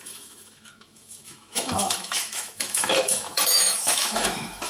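Kitchenware being handled: after a quiet start, metal pots and utensils clatter and clink from about two seconds in, with one bright metallic ring about halfway through.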